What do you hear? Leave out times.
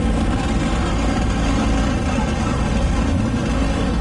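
A car's engine and exhaust running with a steady deep rumble.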